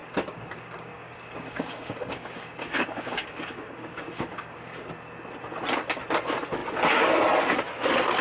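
Packaging being handled: a few light knocks as a cardboard box is set down and opened, then, from about six seconds in, a couple of seconds of loud crinkling and rustling as a clear plastic package is pulled out of the box.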